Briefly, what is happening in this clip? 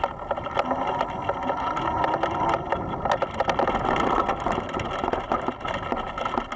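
Electric bicycle riding over a bumpy dirt track: a steady muffled rumble of wind and tyres with frequent knocks and rattles from the bike.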